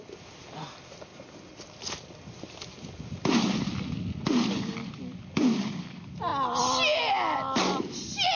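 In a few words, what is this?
shotgun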